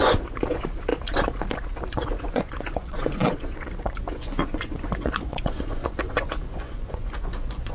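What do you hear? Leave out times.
Close-miked eating: biting and chewing soft sweets.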